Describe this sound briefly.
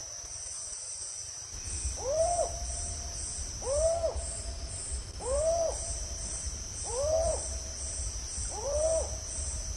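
Crickets chirring steadily.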